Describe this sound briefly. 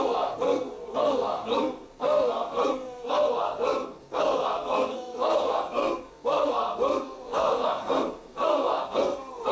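A group of men chanting zikr in unison.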